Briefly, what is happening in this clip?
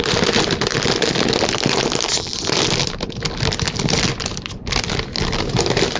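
Plastic potato chip bag crinkling and crackling as it is handled and pulled open.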